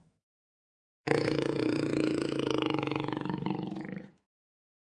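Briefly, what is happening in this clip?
Jaguar growling in separate calls. First comes a quick run of short grunts.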